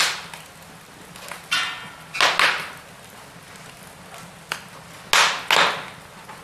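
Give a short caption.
Wood logs burning in an open fireplace.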